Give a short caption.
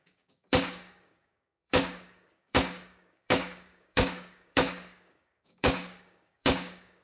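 PTR 9CT, a 9mm roller-delayed MP5-clone pistol, fired semi-automatically.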